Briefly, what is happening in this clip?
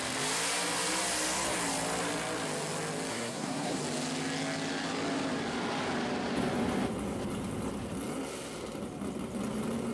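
Drag cars' engines: a pair launches hard and accelerates away at full throttle.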